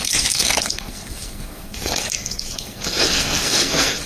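Plastic wrapper of a trading card pack crinkling and tearing as it is pulled off the cards, with sharp crackles in the first second and a softer rustle about three seconds in.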